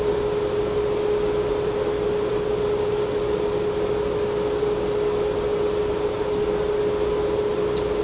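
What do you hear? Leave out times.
Steady electrical hum: one unchanging mid-pitched tone over a constant hiss.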